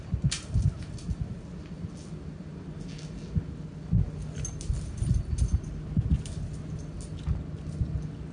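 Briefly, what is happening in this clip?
Scattered taps, clicks and light jingling as a cat bats a small toy across a tile floor, over a low steady hum.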